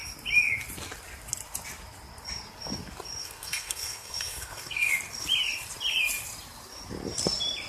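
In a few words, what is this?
bird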